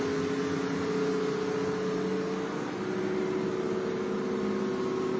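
Truck engine running steadily as the truck drives through floodwater, its note stepping down slightly about three seconds in.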